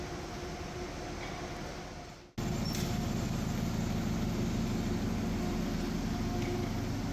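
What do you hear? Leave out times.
Steady hum and rumble of a moving vehicle.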